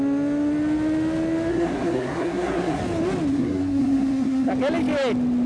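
Kawasaki Z800's inline-four engine under way, its pitch climbing steadily for about three seconds, then dipping a little and easing down as the revs fall.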